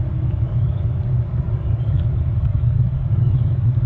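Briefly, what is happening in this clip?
Loud steady low rumble.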